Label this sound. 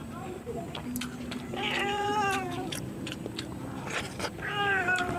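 cat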